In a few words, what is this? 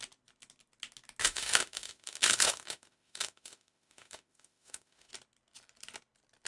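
card pack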